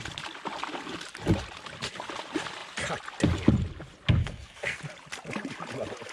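Hooked fish thrashing and leaping at the side of a kayak, water splashing irregularly in a string of sharp splashes, the loudest about halfway through.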